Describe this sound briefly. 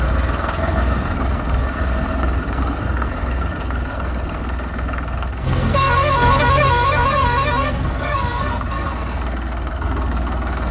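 Tractor engine running steadily.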